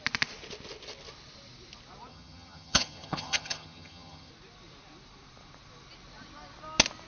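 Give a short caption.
Paintball markers firing.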